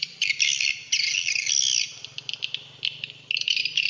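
Swiftlet twittering: bursts of rapid high chirps, the swiftlet call sound played from a phone to lure swiftlets to a new swiftlet house. The chirping dips for a moment past the middle, then picks up again.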